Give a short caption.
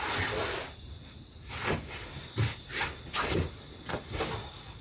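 A thick quilted blanket being shaken out, folded and patted down on a foam floor mat: fabric swishes.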